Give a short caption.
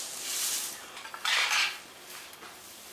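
A pitchfork digging into and tossing dry straw: a series of rustling swishes.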